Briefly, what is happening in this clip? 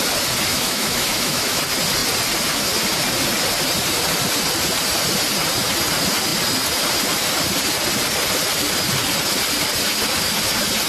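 Sheet-fed printing press running as it prints sheets of matchbox labels: a steady, dense mechanical clatter.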